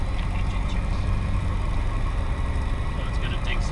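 Piston engine and propeller of a single-engine light aircraft running steadily at low taxi power, heard inside the cockpit as a deep, even drone.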